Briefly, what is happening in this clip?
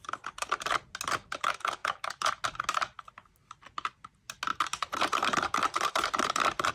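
Metal palette knife stirring and scraping paint around a small cup, in three long runs of rapid small scrapes with short pauses between.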